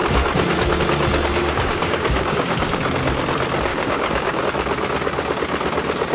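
Pezzolato PTH 1200/1000 drum wood chipper chipping whole logs, its drum knives cutting the wood in a steady, rapid crackling clatter.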